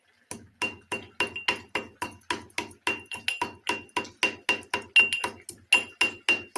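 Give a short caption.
Cardamom pods being pounded in a small metal mortar with a metal pestle.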